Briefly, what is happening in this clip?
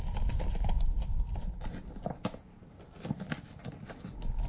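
Irregular clicks and knocks of a large plastic zipper slider being fed onto and worked along the separated teeth of a Yeti Hopper 30 soft cooler's zipper, with a low rumble from the bag being handled.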